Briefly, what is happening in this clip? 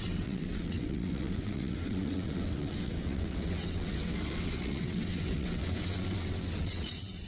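Freight train cars rolling slowly past, their wheels squealing in several high, steady tones over a low rumble and clatter from the trucks.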